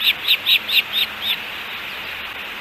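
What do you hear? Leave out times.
Osprey calling.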